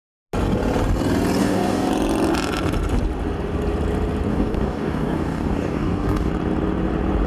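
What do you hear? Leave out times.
Car driving, heard from inside the cabin: a loud, steady rumble of engine and road noise.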